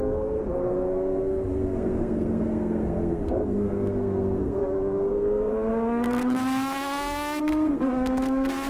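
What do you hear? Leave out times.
Kawasaki Z900's inline-four engine through an Arrow full-system exhaust, heard from the rider's seat while riding. The engine note climbs and falls back several times.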